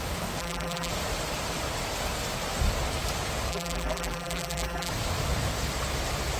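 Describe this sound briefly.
Moderate rain falling steadily, heard as an even hiss of drops.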